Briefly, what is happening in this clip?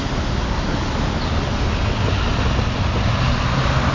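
Steady low wind rumble on a handlebar-mounted camera on a moving electric scooter, over city street traffic.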